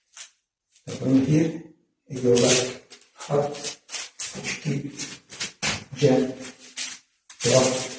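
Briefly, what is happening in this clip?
A man's short, forceful shouts and exhalations, about a dozen in quick succession, as he performs a Krabi Krabong dual-sword form.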